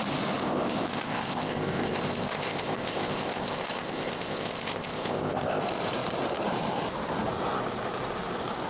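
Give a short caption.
Cooking noise from pork offal being prepared: repeated knocks and scraping of utensils over a steady sizzle-like hiss.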